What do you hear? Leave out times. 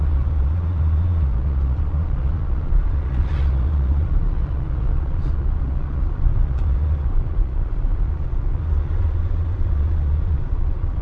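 A motorhome on the move: a steady low engine and road drone, with a few brief sharp clicks or knocks along the way.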